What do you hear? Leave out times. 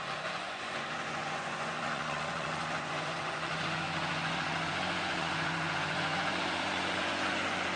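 Engine of a lifted Jeep Cherokee off-road build on oversized mud tyres, held at steady revs as it drives through icy water and mud, with a rushing wash of water and tyres.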